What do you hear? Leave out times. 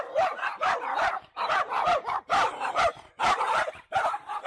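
Several small dogs barking rapidly and almost without pause.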